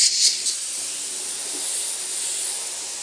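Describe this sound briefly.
Airbrush spraying paint: a steady hiss of compressed air.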